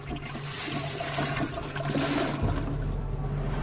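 A toilet flushing: a loud rush of water starts about half a second in and lasts about two seconds, then gives way to a lower rumble, over a low steady hum.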